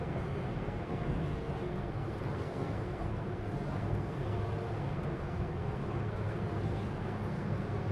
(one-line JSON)
{"title": "Jianguo S. Rd., Changhua City - Traffic sound", "date": "2017-02-15 14:21:00", "description": "Next to the railway, The train runs through, Traffic sound\nZoom H2n MS+XY", "latitude": "24.09", "longitude": "120.55", "altitude": "24", "timezone": "GMT+1"}